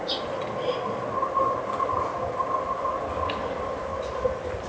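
A train running nearby: a low rumble under a steady whine, with a few brief high chirps over it.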